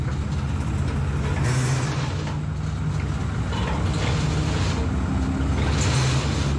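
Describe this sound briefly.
Truck engines running steadily while a stuck, loaded car hauler rig is being winched out.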